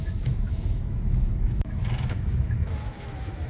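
Low road and engine rumble of a car driving, heard from inside the cabin. It cuts off abruptly about two seconds in and gives way to a similar steady low rumble.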